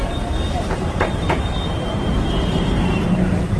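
A knife blade clicks twice against the iron griddle while a rolled egg dosa is cut into pieces, over a steady low rumble of background noise.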